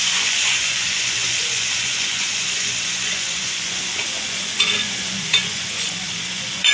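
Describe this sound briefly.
Ginger-garlic and spice masala sizzling in hot oil on an iron tava, just after a spoonful of water has been added, while a steel spatula stirs and scrapes the pan.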